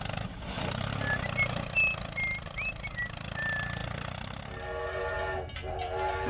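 A steam-train whistle, several steady tones sounding together, starts about four and a half seconds in and breaks off briefly twice. Before it there is a low steady rumble with a few short high chirps.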